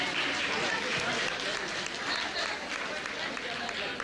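Crowd of people talking at once, with scattered hand claps at an irregular pace, about three a second.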